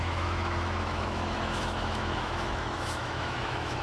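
A motor engine running steadily with a low hum, strongest in the first couple of seconds and then easing off.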